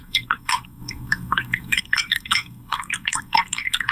Sound effects > Objects / House appliances
A short recording of a mug of water being stirred by a wooden chopstick.